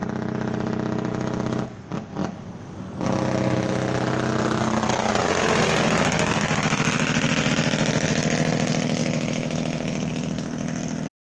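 Torton truck's diesel engine brake rattling loudly as the truck approaches and passes close by, the pitch dropping as it goes past about halfway through. The sound cuts off abruptly near the end.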